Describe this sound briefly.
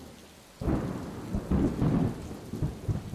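Thunderstorm.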